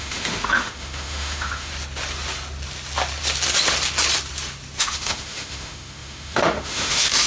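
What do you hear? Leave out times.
Bubble wrap rustling and crinkling as it is pulled out of a crate and unwrapped from a glass bowl, with several sharper crackles.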